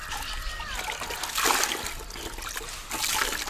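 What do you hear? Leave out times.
Water splashing and trickling as clothes are rinsed in a bucket and wrung out by hand.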